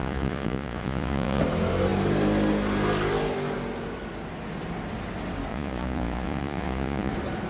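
Street traffic noise, with a motor vehicle's engine passing by; it is loudest about two to three seconds in and fades by the middle.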